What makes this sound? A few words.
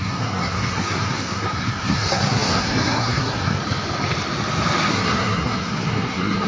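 waves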